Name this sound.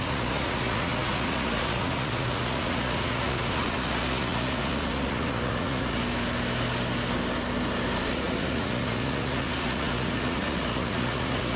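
lawn tractor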